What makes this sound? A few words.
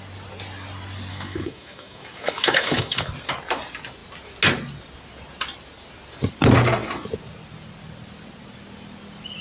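buzz and knocks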